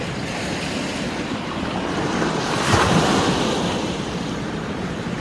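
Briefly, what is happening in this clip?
Small sea waves washing onto the shore.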